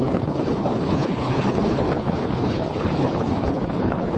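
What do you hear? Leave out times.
AgustaWestland AW101 Merlin helicopter in flight, its five-bladed main rotor and turboshaft engines making a steady, even noise.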